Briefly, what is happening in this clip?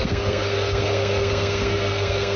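KOKORO electric high-pressure washer firing a pencil-thin 0-degree jet at paving stones.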